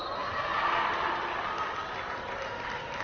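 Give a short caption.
Sounds of a basketball game in a large gym.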